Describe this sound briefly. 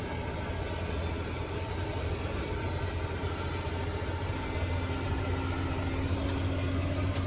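Loaded log truck's diesel engine idling, heard from outside beside the trailer.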